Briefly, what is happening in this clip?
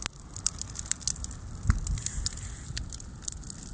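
Bonfire of dry branches and brushwood burning, crackling and popping constantly, with a low uneven rumble underneath.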